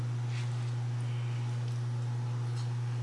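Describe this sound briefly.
A steady low electrical or motor hum, unchanging throughout, with a few faint scattered clicks and taps.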